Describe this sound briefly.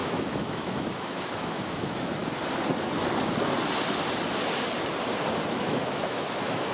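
Ocean waves breaking and washing against a rocky volcanic shoreline: a continuous rush of surf.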